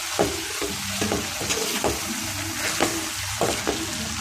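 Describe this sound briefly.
Wooden spatula stirring vegetables in a metal kadai, with irregular scrapes and knocks against the pan over a steady hiss of frying.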